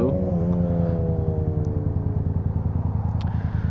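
Motorcycle engines running in traffic: a Yamaha R6 sportbike's inline-four alongside, its note dipping briefly near the start, then falling slowly in pitch and fading over about two seconds, over the steady low running of the rider's own motorcycle. The rider calls the R6 clapped out.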